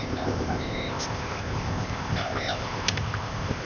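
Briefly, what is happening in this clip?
Shallow surf washing in over wet sand, a steady rush of water with wind buffeting the microphone.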